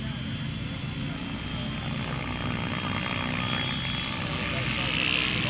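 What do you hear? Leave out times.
Mikado Logo electric RC helicopter in flight: a steady whine from the motor and rotor blades whose pitch rises and falls as it manoeuvres. Voices murmur in the background.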